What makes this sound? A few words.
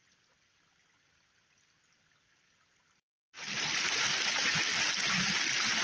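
stream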